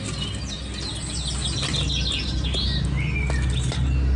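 Small birds chirping again and again, with a few sharp metal clinks as the curry is tipped from the pan into a steel bowl, over a low rumble that grows louder near the end.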